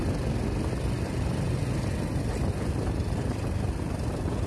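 Motorcycle riding at a steady speed: its engine running under a steady rush of wind noise.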